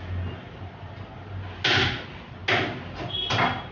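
Kitchen knife knocking down through fruit onto a hard surface as it is cut: three sharp knocks about a second apart, the first the loudest.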